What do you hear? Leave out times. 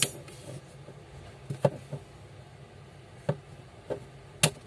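Scattered sharp clicks and taps of a Vivo V21 smartphone being opened and handled on a workbench: its back cover prised off.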